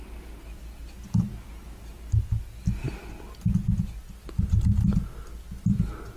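Typing on a computer keyboard: a single keystroke about a second in, then quick irregular runs of keystrokes.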